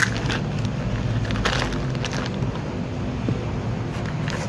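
Plastic wrapping and bubble wrap crinkling as they are handled, in a few short rustles, over a steady low hum.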